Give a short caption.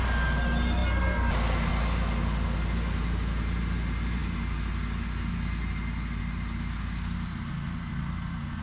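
Ventrac compact tractor running steadily with its Tough Cut mower deck cutting overgrown grass.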